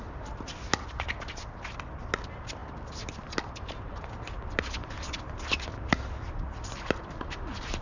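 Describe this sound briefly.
Pickleball rally.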